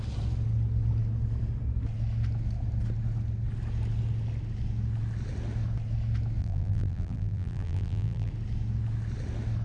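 Steady low drone with a light hiss of wind over it.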